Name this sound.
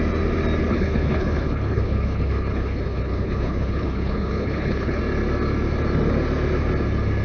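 ATV engine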